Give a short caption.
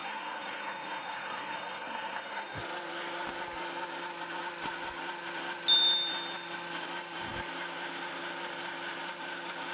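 Electric-motor-driven feed pellet mill running steadily under load, pressing out feed pellets, with a belt drive and an even, multi-toned hum.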